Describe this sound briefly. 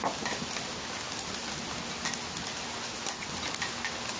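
Steady rain falling and dripping, an even hiss scattered with small patters of drops.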